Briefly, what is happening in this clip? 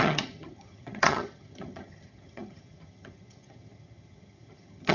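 Foosball table in play: quick clusters of hard clacks and knocks as the ball is struck by the plastic players and hits the table.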